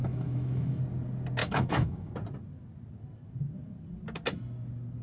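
Toyota Rush at idle with a steady low hum in the cabin: the droning, rumbling noise the owner is complaining of at standstill. The hum fades a little after two sharp knocks about one and a half seconds in and comes back after two more near the end.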